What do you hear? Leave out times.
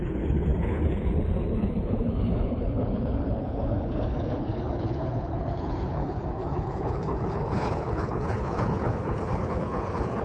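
Concrete mixer running with a steady, loud mechanical rumble as its tilted, turning drum empties concrete into a lift's skip bucket.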